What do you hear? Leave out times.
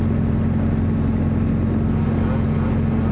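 An engine running steadily at one constant speed, a loud, even drone throughout.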